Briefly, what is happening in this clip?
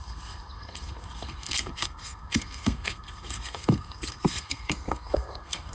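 Irregular sharp cracks and knocks of dry bamboo and brush being chopped and snapped at the base of a bamboo clump.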